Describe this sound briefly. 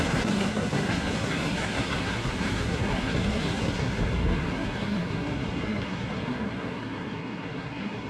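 A train passing close by, its wheels clattering rhythmically over the rail joints.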